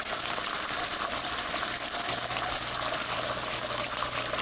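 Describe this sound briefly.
An egg frying in hot butter in a 12-inch Stargazer cast iron skillet.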